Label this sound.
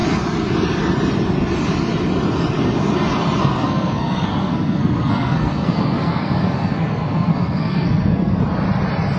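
airplane engine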